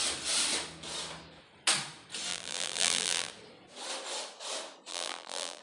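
Rhythmic scraping strokes, about two a second, of a hand tool rubbing along the edge of a gypsum ceiling board, with one sharp knock about two seconds in.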